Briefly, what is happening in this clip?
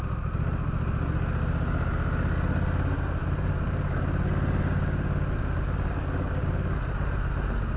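2021 Honda Rebel 1100 DCT's parallel-twin engine running at low revs with a steady low note as the bike lane-filters slowly between lines of stopped cars.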